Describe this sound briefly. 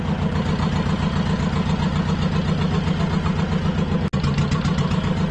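A fishing boat's engine idling steadily with an even, fast pulsing beat.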